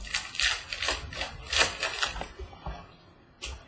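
Baseball trading cards sliding and flicking against one another as a stack is thumbed through by hand: a quick run of rustles over the first two and a half seconds, then a couple of single ones.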